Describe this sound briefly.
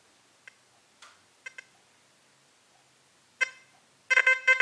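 XP Deus metal detector sounding its target tones as an object is swept over the coil.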